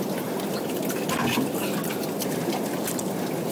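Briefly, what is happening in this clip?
Knocking and handling noises from a large sea bass being worked over in a small open boat.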